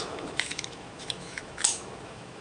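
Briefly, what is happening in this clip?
Metallic clicks and clacks from the action of a Hi-Standard Model GB .22 pistol as it is handled.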